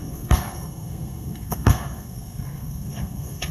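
A basketball bouncing twice on an asphalt court, a little over a second apart: dribbles before a free throw.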